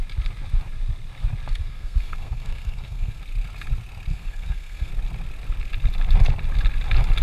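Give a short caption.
Mountain bike rolling fast over a dirt forest trail, heard from a camera on the rider: a continuous low rumble of rapid thumps and jolts from the tyres and frame over the bumpy ground.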